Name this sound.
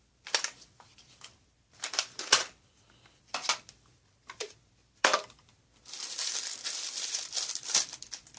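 food packaging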